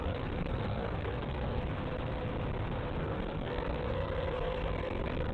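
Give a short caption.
Motorcycle running at steady highway speed, its engine heard under loud, continuous wind rushing over the microphone, with a steady hum running through it.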